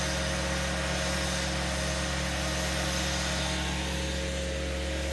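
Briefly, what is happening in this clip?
Prochem Performer 405 truck-mount carpet-cleaning machine running steadily.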